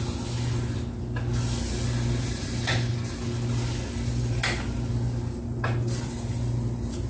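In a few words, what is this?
pot stirring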